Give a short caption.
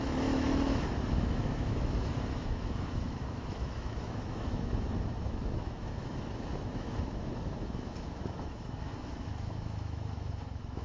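Motorcycle engine running under way on a dirt track, heard through heavy wind noise on a helmet-mounted microphone.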